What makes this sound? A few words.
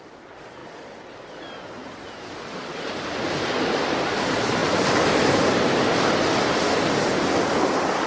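ocean waves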